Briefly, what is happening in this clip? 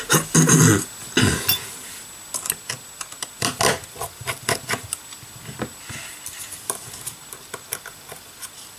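Small repair tools clicking and tapping against an iPhone 7's internal parts during disassembly: scattered sharp clicks.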